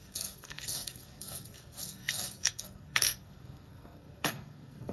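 Steel spoon scooping sugar from a bowl into a pot, with a string of scrapes and clinks of metal on the bowl over the first few seconds, then one sharp metal clink near the end.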